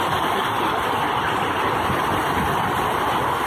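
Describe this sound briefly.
Small waves of the Adriatic Sea lapping and washing in over shallow water at the shoreline, a steady rush of surf.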